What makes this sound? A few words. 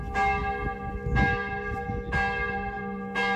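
church bell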